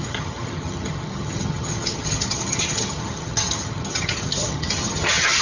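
Mostly near silence, then faint rustling and crinkling from about one and a half seconds in, louder near the end: sheets of thin metal leaf being handled and pressed onto a sticky surface.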